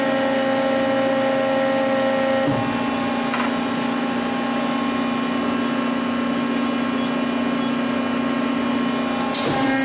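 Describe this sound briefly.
Hydraulic pump of a 100-ton Accurpress press brake running with a steady hum while the ram cycles slowly. The tone changes several times, each change marked by a click, as the stroke changes speed and direction.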